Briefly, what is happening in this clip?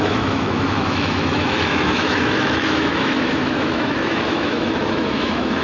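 A pack of sport-class race trucks running laps on a short oval, several engines at speed blending into one steady, loud sound of overlapping pitches.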